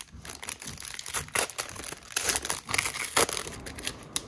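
Foil wrapper of an Upper Deck Synergy hockey card pack being torn open and crinkled by hand: irregular crackling, loudest between about two and a half and three and a half seconds in, then dying away.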